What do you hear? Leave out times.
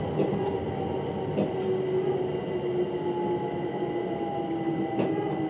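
Electric multiple unit heard from the cab, its motor whine falling slowly in pitch as the train slows into a station, over steady wheel and rail noise with a few sharp clicks.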